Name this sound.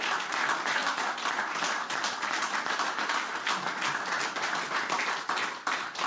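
applause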